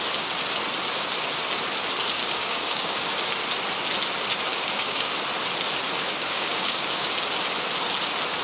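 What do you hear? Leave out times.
Steady rain: an even hiss with faint ticks of single drops.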